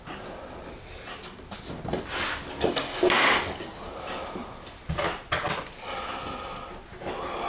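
Wooden boards being handled and set down on a wooden workbench: a handful of short knocks and rubs of wood on wood, the loudest about three seconds in.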